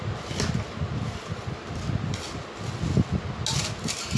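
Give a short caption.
Metal spoon scraping and clinking against the side of a large metal pot while chunks of raw mango coated in spices, oil and salt are stirred for mango pickle.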